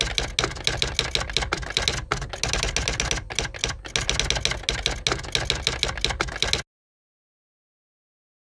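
Keys being typed in quick succession, several sharp clicks a second with a couple of short pauses, cutting off abruptly about two seconds before the end.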